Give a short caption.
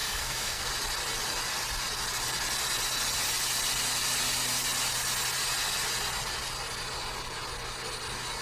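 Turbocharged Toyota Avanza driving at speed: steady engine, tyre and wind noise with a strong hiss, a low hum and a faint high whistle that drifts up and down.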